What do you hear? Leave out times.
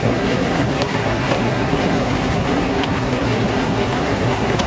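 Automatic drive-through car wash at work on a minivan, heard from inside the cabin: rotating cloth brushes scrubbing across the windshield and body while water sprays the glass, a loud, steady rumble and rush.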